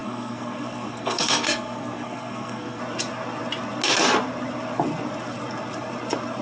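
Wooden spoon knocking and scraping against a square copper-coloured skillet while pork chops are flipped among ramen noodles: two short bursts of clatter, about one and a half and four seconds in, with a few lighter taps between and after.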